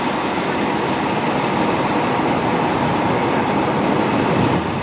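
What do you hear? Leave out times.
Steady hum of idling vehicle engines and street traffic, with a faint steady tone running through it.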